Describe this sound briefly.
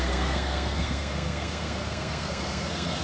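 Heavy trucks' and a bus's diesel engines running on the road, a steady low rumble.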